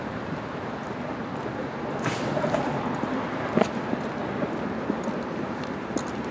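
Steady outdoor traffic noise with a few scattered sharp clicks.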